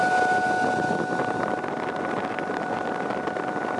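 Forced air blast whistling through the steel pipe fittings of a clay bloomery furnace's tuyeres during a smelt. It makes a steady whistle with an overtone over a rushing hiss of air, the whistle a little fainter in the second half.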